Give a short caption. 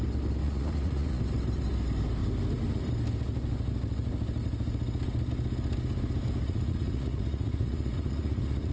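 Motorcycle engine running loud and steady at constant speed.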